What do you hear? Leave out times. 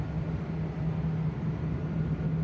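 Steady machinery drone with a constant low hum, the background noise of a ship's engine room while the MAN B&W ME-C two-stroke main engine runs under load during auto-tuning.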